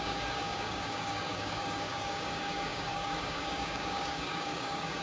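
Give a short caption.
Steady background hiss with a faint constant humming tone, unchanging throughout.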